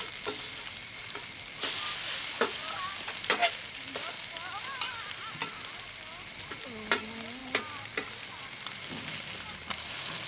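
Noodles and vegetables sizzling steadily on a hot steel griddle plate, with metal spatulas scraping and clicking against the plate several times as the pancakes are slid under and flipped.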